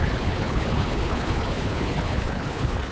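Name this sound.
waterfall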